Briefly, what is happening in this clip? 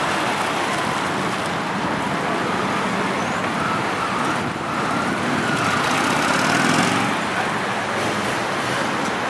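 Cruiser motorcycle engine running at low speed as the bike weaves through a cone slalom, under a steady rushing noise.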